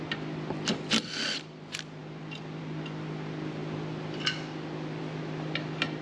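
A 10 mm socket on an extension unscrewing the motor-mount bolts on a cart's steering neck, giving a few separate metallic clicks and clinks. A steady low hum runs underneath.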